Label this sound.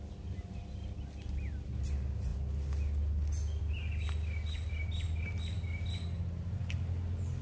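machine hum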